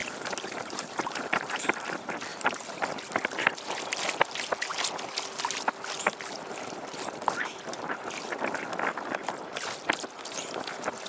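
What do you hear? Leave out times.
Wind and water sloshing around a small inflatable boat on open sea, with a low rumble of wind on the microphone.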